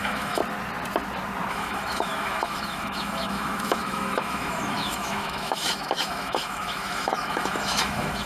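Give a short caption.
Kitchen knife chopping on a wooden cutting board, slicing red onion and green chili, each stroke a sharp knock of the blade on the board. The knocks come in ones and twos.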